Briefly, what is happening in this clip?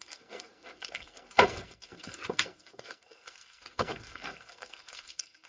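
Wet slime kneaded and squeezed by hand with bags worked into it: a dense, irregular crackling of sticky clicks and squishes.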